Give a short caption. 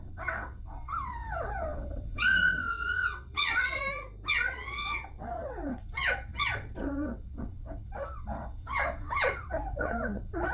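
A litter of three-week-old German Shepherd–Labrador cross (Sheprador) puppies whining and squealing: many overlapping high-pitched, wavering cries, some short and some drawn out.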